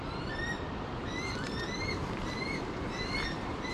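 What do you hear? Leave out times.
Weka calling.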